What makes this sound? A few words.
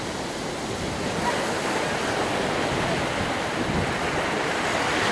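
ocean waves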